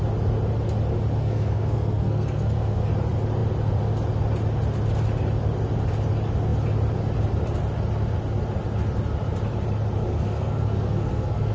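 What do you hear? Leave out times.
Steady low rumble of a moving road vehicle heard from inside the cabin: engine and tyre noise at a constant cruising speed.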